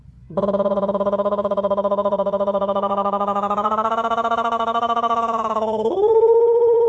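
A strange pitched tone, held at one low steady pitch with a fast flutter for about five seconds, then jumping higher and gliding down as it fades.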